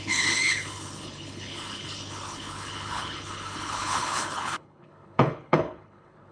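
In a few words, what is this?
steam wand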